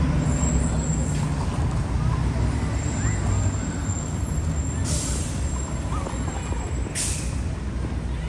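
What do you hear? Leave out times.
Low rumble of a heavy vehicle running.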